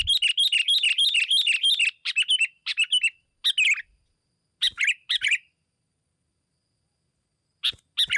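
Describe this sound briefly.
Sooty-headed bulbul (kutilang) calling.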